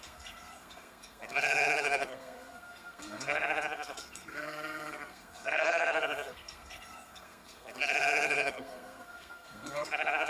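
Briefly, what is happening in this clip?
Sheep bleating over and over.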